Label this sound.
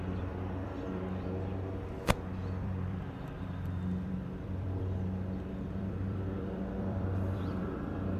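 drone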